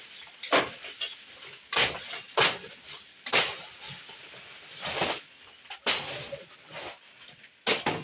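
Irregular sharp cracks and knocks, about eight in all, with brief rustling, from a large banana bunch and its stalk and leaves being pulled and worked free of a bent-over banana plant.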